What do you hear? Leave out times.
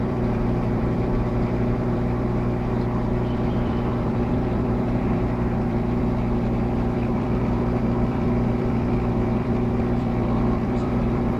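Steady electric hum of a Red Sea Max 250 reef aquarium's running equipment, its pumps and fans, holding several constant tones over a soft rushing noise.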